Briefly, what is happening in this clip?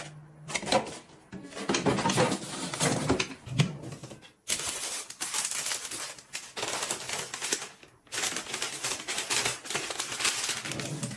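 Close-up handling sounds of cleaning and restocking: irregular taps, clicks and crinkles of cardboard and paper.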